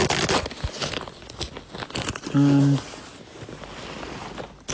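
Rustling and scraping of a shiny bag being handled close to the microphone, loudest in the first second and a half. A short hummed vocal sound comes about two and a half seconds in.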